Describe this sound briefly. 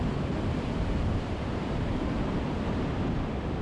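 Sea surf breaking on a pebble beach and against concrete tetrapod breakwater blocks: a continuous deep wash of water, its hiss swelling each time a wave breaks into foam.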